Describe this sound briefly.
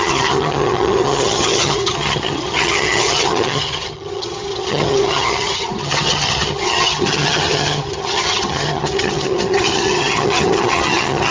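Wheeled forestry harvester at work: its engine runs with a steady held tone under the hydraulic felling head, with frequent sharp cracks and knocks of wood and branches as trees are gripped, cut and fed through the head.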